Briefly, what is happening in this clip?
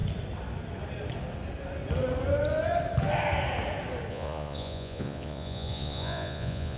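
A volleyball rally in a large, echoing gym.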